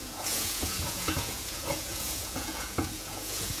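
Chopped onion and garlic frying in oil with just-added turmeric and cumin in a coated tajine base, a steady sizzle that swells about half a second in, while a wooden spatula stirs and scrapes across the pan with small knocks.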